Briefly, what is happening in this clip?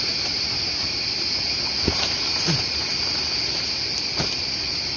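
A steady high-pitched drone of forest insects, with scattered crunches and rustles of dry leaf litter and twigs under a climber's boots.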